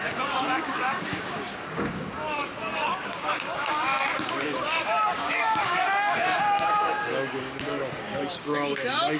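Voices of players and spectators calling out across a soccer field, none close to the microphone, with a few sharp knocks of the soccer ball being kicked scattered through.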